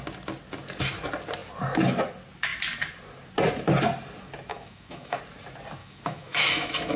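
Scattered clicks and light knocks of cables and small gadgets being handled on a wooden desk, with the sharpest knock near the end.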